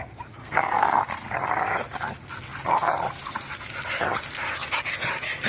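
A pack of dogs play-fighting at close range, making rough noisy vocal sounds in short bursts, two loudest about half a second in and two and a half seconds in.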